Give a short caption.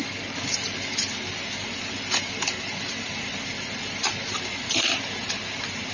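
Irregular clicks, taps and crinkles of cardboard and plastic packaging being handled and opened, over a steady low background hum.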